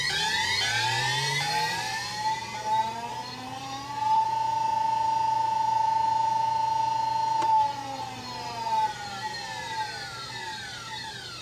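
Induction motor fed by a 1989 Danfoss VLT 1000 PWM inverter drive, whining with the switching carrier. Sweeping tones climb in steps as the drive ramps the motor up, hold one steady tone for a few seconds, then sweep back down as it ramps down. The stepped jumps are the carrier frequency being lowered as the output frequency rises, to keep heat in the output transistors low. There is a single click about seven and a half seconds in.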